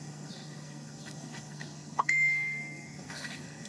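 A single high beep lasting about a second, just after a short rising chirp, over a steady low hum.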